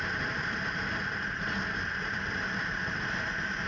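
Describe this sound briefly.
Kawasaki Ninja 300's parallel-twin engine running steadily as the motorcycle cruises, with a steady high whine above the engine note.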